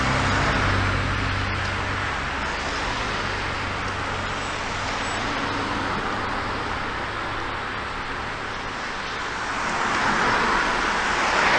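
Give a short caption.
Road traffic: several cars pass one after another on the street alongside, each one's tyre and engine noise swelling and fading away.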